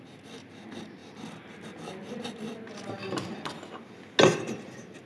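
A ballpoint pen scratching along a wooden batten as a marking line is drawn, with light handling noise and small ticks. About four seconds in there is a single sharp knock on the bench.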